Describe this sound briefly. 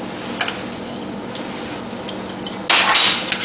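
Wooden chopsticks tapping and scraping in a nonstick pan, stirring cumin seeds in hot oil: scattered light clicks.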